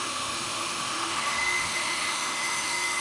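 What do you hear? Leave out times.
Compact Sejoy hair dryer running steadily, a rush of blown air with a thin motor whine, drying a beard.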